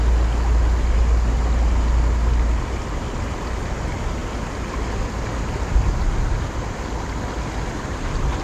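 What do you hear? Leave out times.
Wind buffeting the microphone outdoors.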